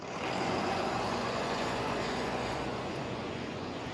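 A large road vehicle passing close by: a loud swell of engine and tyre noise that builds within the first half second and then slowly fades away.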